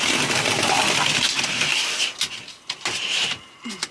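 Pleated cab blackout blind being slid across the windscreen along its rail, a rapid rattling slide lasting about two and a half seconds, then a few sharp clicks as it is pressed into place.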